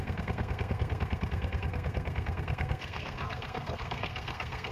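Small river boat's engine running with a fast, even chugging. About three seconds in, it changes abruptly to a quieter, smoother run.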